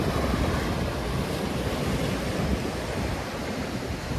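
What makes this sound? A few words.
ocean waves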